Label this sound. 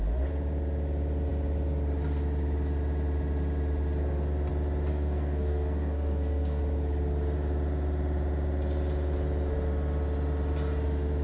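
excavator engine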